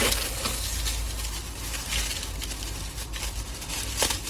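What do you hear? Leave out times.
Hands unwrapping a small potted cactus from white paper and plastic bubble wrap.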